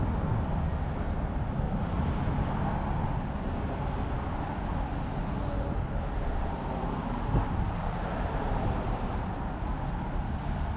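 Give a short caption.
City street traffic.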